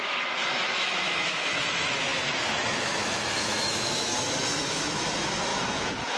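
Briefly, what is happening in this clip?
Jet engines of an Airbus A319 airliner on approach to land, passing low overhead: a loud, steady engine noise with whining tones that slide down in pitch as it goes by.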